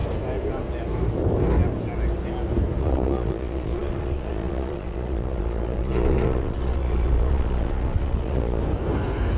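A boat at sea: a steady low rumble of the vessel with wind on the microphone, and faint voices of people on board now and then.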